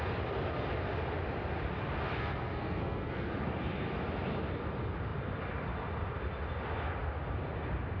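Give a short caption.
Widebody jet airliner's engines running at high power as it rolls down the runway.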